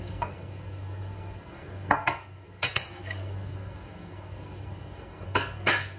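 A ceramic plate knocking against a stainless steel bowl as falafel mixture is tipped into it: about four sharp clinks, two around one and a half to two and a half seconds in and two near the end, over a steady low hum.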